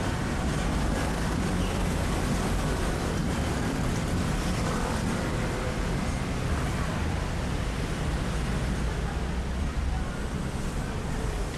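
Steady city traffic noise: a continuous low rumble of road vehicles with no single event standing out.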